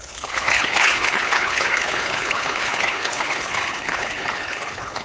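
Audience applauding, the clapping swelling quickly about half a second in and then slowly fading.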